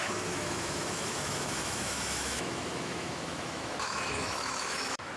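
City bus running as it pulls in at the stop, its engine rumbling, with two bursts of air hiss, one at the start and one about three and a half seconds in. The sound drops suddenly near the end, followed by a short knock.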